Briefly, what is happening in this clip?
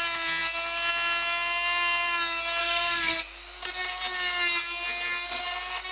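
Handheld rotary tool with a metal cutting disc.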